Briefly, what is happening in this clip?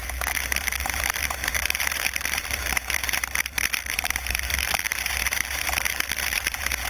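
Car driving on a rain-soaked road in heavy rain: a steady low rumble of wind and road noise under a constant hiss of rain and tyre spray.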